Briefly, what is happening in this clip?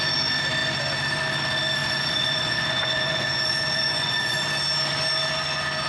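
Loaded freight train rolling through a tight curve: the wheels squeal against the rail in several steady high ringing tones over the low, even rumble of the cars and the mid-train diesel locomotives.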